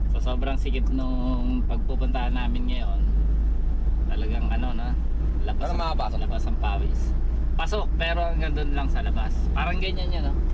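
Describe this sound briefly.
Steady low rumble of a cab-over delivery truck driving, heard from inside the cab, with men's voices talking and laughing over it.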